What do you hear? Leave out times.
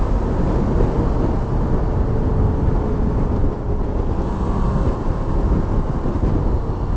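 Sport motorcycle riding at road speed: a steady rush of wind over the microphone with the engine underneath.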